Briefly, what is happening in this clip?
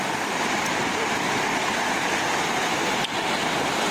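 Fast, high river running over rapids: a loud, steady rush of water.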